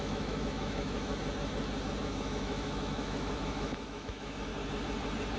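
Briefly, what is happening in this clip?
A 15 kW biogas-fuelled generator engine and the twin-cylinder compressor that pressurises its gas, both running steadily with a continuous mechanical hum.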